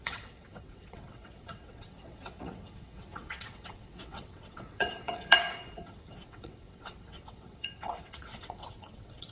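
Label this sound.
eating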